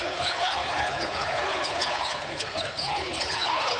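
Basketball dribbled on a hardwood court during live play, with a few sharp bounces in the first second or so, over the voices of the arena crowd.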